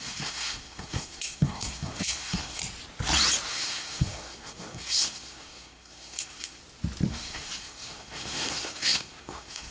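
White cotton fabric rustling as it is handled and shifted on a cutting table, with several sharp clicks of dressmaking shears being picked up and snipping, four of them in quick succession early on.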